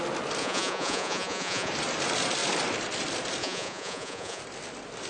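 Audience applauding: a dense patter of clapping that swells to its loudest about halfway through and then eases off.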